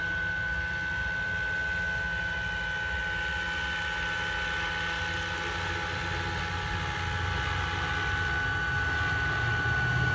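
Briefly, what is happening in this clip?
Electric-powered large-scale Vario BO 105 model helicopter in flight: a steady high-pitched whine over rotor noise.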